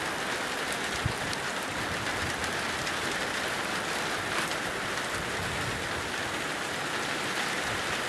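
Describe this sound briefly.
Rain falling steadily.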